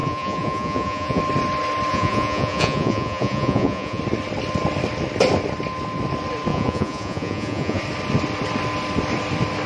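Induction melting furnace pouring molten metal into a ladle: a rough, crackling rush with a steady high-pitched whine from the furnace. There is a sharp crack about three seconds in and another about five and a half seconds in.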